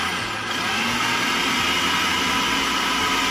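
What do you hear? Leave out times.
Countertop food processor's motor running, chopping carrots, onion, mushrooms and cilantro.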